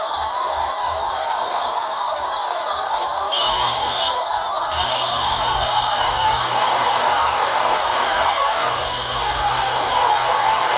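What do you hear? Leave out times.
Hydraulic pump of a scale RC truck-mounted loading crane whirring steadily.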